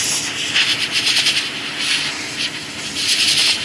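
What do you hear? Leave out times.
Iwata Eclipse HPCS airbrush spraying acrylic paint at 22 psi.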